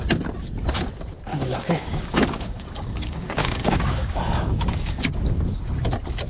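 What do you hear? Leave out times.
Wind rumbling on the microphone, with irregular knocks and creaks as someone moves about and handles gear in a small outrigger boat.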